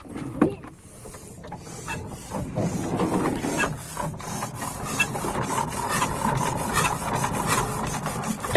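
A small boat engine clattering with a fast, rasping rhythm, settling in from about two and a half seconds in after a few knocks and scraping.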